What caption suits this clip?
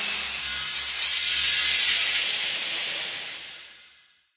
Magic Spell Fairy Dust
Designed magic spell sound using a bell tree as a source.
Designed, Fairy, Magic, Spell